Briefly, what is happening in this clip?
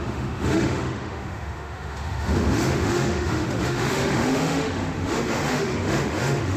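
Grave Digger monster truck's supercharged V8 engine revving hard over and over, its pitch rising and falling as the truck is driven through wheelies and stands on the dirt. The engine eases off briefly a few times along the way.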